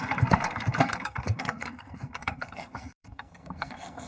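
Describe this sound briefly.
Old Petter diesel water-pump engine being hand-cranked: a fast mechanical clatter of the crank and moving parts, coming in spells.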